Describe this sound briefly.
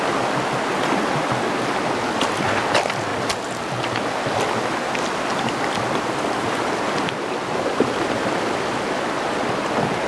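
Shallow creek rushing over flat rock ledges in small riffles: a steady splashing hiss of running water.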